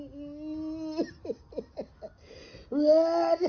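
A man wailing and sobbing loudly: long drawn-out cries, then a run of short choppy sobs, then another loud drawn-out cry near the end.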